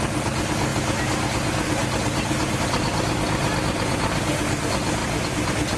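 Modified pulling tractor's engine idling, loud and steady, with no revving.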